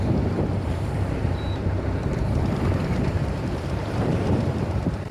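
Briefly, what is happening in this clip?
Wind noise on the microphone aboard a fishing boat at sea.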